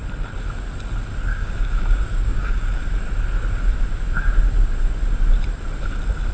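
Muffled wind rumble and water lapping, with faint small splashes from a hooked striped bass thrashing at the surface.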